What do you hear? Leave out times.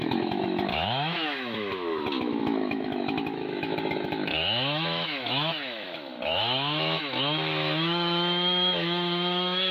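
Large two-stroke chainsaw cutting through a thick tree trunk.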